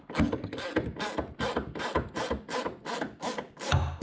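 Hand ratchet clicking in rapid, even strokes, about five a second, as a bumper screw is driven in and snugged up.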